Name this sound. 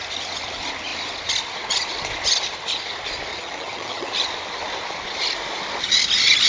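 birds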